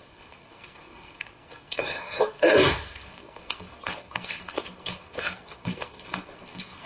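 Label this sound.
cough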